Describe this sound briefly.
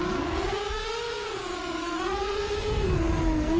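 Walkera F210 racing quadcopter's motors and propellers whining, heard from the onboard camera. The pitch climbs and dips over and over with the throttle through turns.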